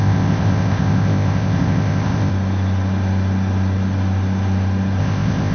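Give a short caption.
1943 GE 80-ton diesel-electric switcher locomotive running along the track, its diesel engine giving a steady deep drone heard from on board.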